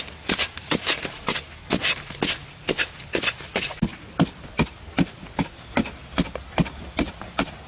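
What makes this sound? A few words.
hoe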